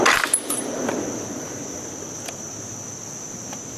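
A 1903 Springfield's bolt being worked after a shot: a quick run of sharp metallic clacks just after the start, then a few faint ticks. A steady high insect drone continues underneath.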